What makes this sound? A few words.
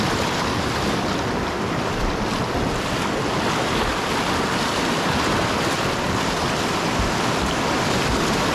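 river rapid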